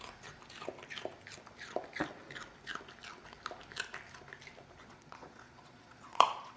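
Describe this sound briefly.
A Lhasa Apso mix dog crunching and chewing pieces of raw carrot, with irregular crisp crunches throughout and a few louder bites scattered among them.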